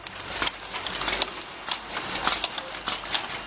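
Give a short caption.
Bottle labeling machine running: a steady motor hum under rapid, irregular clicking and clattering of small plastic chewing-gum bottles moving through the conveyor and applicator.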